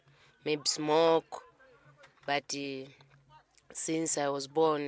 Old Independence Stadium, Lusaka, Zambia - Tasila Phiri – I can do this…
…we continued in Mary’s friendly car, making a recording with Tasila Phiri, a dancer, choreographer and trainer member of ZAPOTO. Like Mary, Tasila is based at Kamoto Community Arts and often collaborates with Mary in their projects. Here she tells, how things started for her…